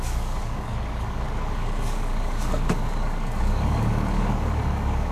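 Truck engine idling steadily, heard from inside the cab; the low hum grows a little about three and a half seconds in.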